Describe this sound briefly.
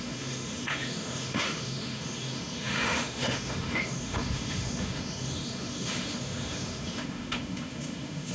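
Scattered clinks and knocks of bottles and jars being set down on a woven bamboo tray, over a steady low hum.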